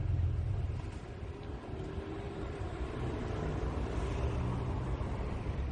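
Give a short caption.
Road traffic on a city street.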